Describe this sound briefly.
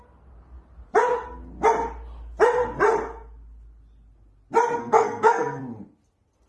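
Long-coated German Shepherd puppy barking in alarm, over and over: sharp single barks and quick runs of two or three, with short pauses between.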